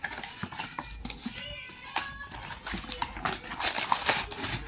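Cardboard pedal box being opened and handled by hand: a run of small taps, clicks and scrapes as the flap is lifted and the inner tray is slid out.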